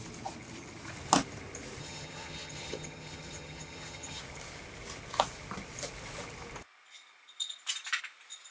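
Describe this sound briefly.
Tent fabric door panel being rolled up and tied: soft fabric handling with a few sharp clicks over a steady hiss.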